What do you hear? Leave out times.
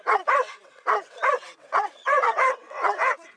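Leashed laika-type hunting dog barking and yelping beside a shot bull moose.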